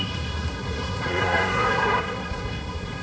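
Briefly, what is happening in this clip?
Vehicle horns in street traffic.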